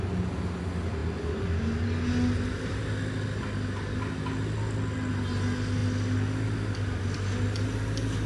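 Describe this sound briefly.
A motor vehicle's engine running steadily nearby as a low hum.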